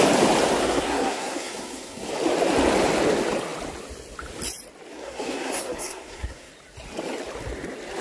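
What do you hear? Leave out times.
Sea waves washing onto the shore.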